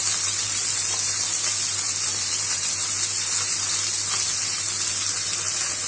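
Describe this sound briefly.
Egg-dipped pollock fillet pieces frying in sunflower oil in a hot frying pan.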